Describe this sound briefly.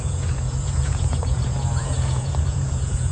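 Steady high-pitched insect chorus over a low, fluctuating rumble.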